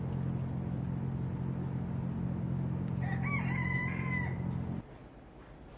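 A rooster crows once, about three seconds in, over a steady machine hum and short repeated hissing bursts. The hum cuts off abruptly near the end.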